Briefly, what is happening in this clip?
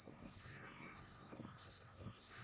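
Insect chorus: a high-pitched buzz pulsing in an even rhythm.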